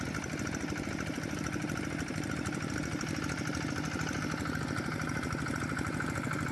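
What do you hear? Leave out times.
Single-cylinder diesel engine of a two-wheel walking tractor running steadily under load as it drags a leveling board through flooded paddy mud.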